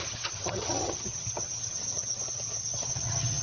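A steady, high insect chirring, like crickets, runs throughout, with scattered short rustles and clicks. A low, steady hum comes in near the end.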